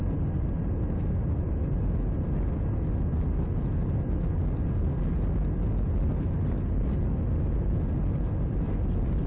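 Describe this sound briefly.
Jet airliner's engines running at takeoff power during the takeoff roll, heard inside the cabin: a loud, steady, deep roar with a faint steady whine above it.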